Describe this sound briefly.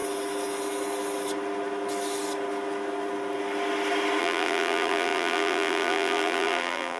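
Small benchtop metal lathe running steadily, its motor and gearing giving a constant multi-pitched hum, while cutting and abrasive paper rub on the spinning metal workpiece.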